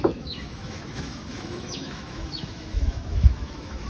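A bird giving short, high chirps that slide downward, repeated every half second or so, over outdoor background noise. A few low bumps are heard about three seconds in.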